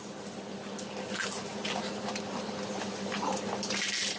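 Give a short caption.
Close-up eating sounds of giant pani puri: crisp fried puri shells cracking and crunching, with wet chewing and squishing of the water-filled puris, in irregular bursts over a steady low hum.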